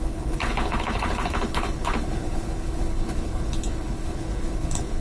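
Computer keyboard keys tapped in a quick even run of about a dozen presses, followed by a few single clicks of a computer mouse, over a faint steady hum.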